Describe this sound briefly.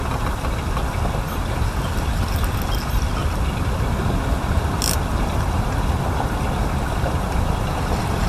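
Low steady outdoor rumble on the water, with a few faint clicks.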